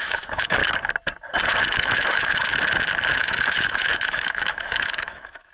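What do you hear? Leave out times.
Remote-control truck's motor whining at speed, heard up close from on board, with the tires tearing through grass and dry leaves.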